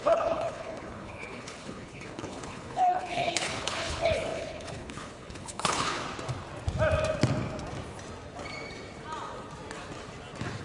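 Badminton rally on an indoor court: a few sharp racket strikes on the shuttlecock and many short squeaks of court shoes on the floor, with the reverberation of a large hall.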